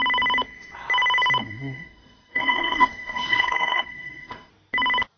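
Telephone ringing in a double-ring pattern: pairs of rings about half a second each, with a pause between pairs. The last ring is cut off short about five seconds in.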